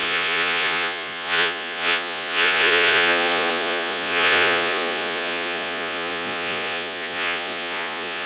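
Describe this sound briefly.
Case IH 956 XL tractor's six-cylinder diesel engine working under load while ploughing.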